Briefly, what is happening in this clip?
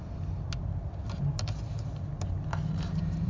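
Small plastic clicks and scrapes as fingers work a plastic retaining clip onto the fuel line connector of a car's fuel pump assembly.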